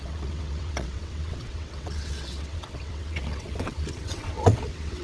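Steady low rumble of wind on the microphone, with light clicks of the spinning rod being handled. About four and a half seconds in comes a single knock as the rod butt drops into a PVC pipe rod holder.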